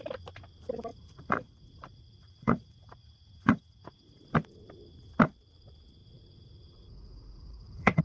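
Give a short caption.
Freshly sawn hemlock boards and stickers being stacked.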